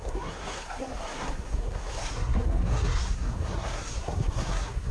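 Water sloshing in a regular rhythm, about one splash every three-quarters of a second, as someone wades through shallow river water, over a low rumble of wind on the microphone.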